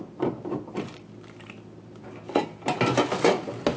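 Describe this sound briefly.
Dishwasher toe kick panel being worked loose and pulled off the bottom of the machine.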